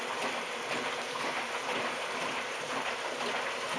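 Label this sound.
washing machine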